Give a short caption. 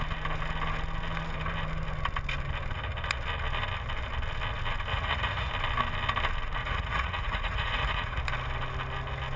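Simca 1000 rally car's rear-mounted four-cylinder engine driven hard on a rally special stage.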